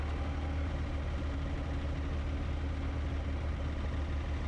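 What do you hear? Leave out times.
UTB 445 DT tractor's three-cylinder diesel engine running steadily under way, heard from inside the cab as a steady low drone.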